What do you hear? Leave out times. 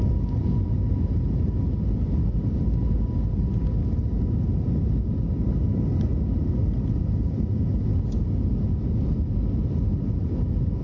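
Airbus A321neo cabin noise during the take-off roll.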